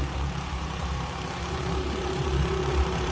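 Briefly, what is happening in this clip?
Engine of a vehicle being driven along a road, a steady low hum without change in speed.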